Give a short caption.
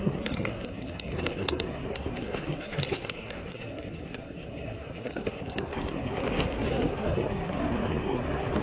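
Mountain bike descending a dusty, rocky dirt trail: steady noise of knobby tyres on dirt and gravel, with the bike clattering and knocking over rocks and bumps.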